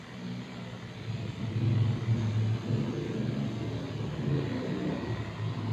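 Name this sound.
hair clippers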